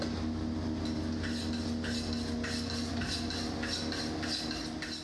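Repeated short scraping strokes at a stainless steel sink, roughly two a second, over a steady low hum.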